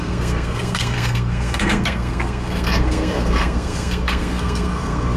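Long metal pipes knocking and scraping, about half a dozen sharp knocks, as they are forced by hand in an attempt to bend them. A steady low vehicle engine hum runs underneath.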